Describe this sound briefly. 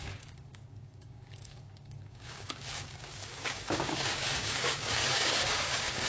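Crumpled foil insulated packaging liner and the plastic inside it being rummaged through by hand.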